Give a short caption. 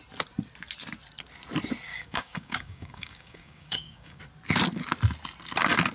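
Homemade blue glitter slime, a little overactivated, being squeezed and pulled apart by hand: irregular wet clicks and pops.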